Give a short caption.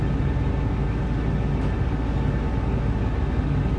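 Passenger ferry's engine running with a steady drone and a constant low rumble beneath it.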